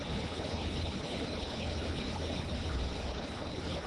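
Steady rushing of the River Severn in flood, fast brown water swirling and boiling past a flood barrier, with a low rumble underneath.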